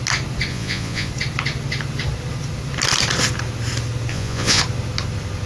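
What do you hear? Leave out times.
Soft plastic wet-wipes pack crinkling and rustling as a small child handles it and pulls wipes out through its opening: scattered light clicks.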